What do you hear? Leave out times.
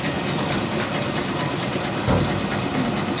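A motor running steadily, with three or four short knocks along the way.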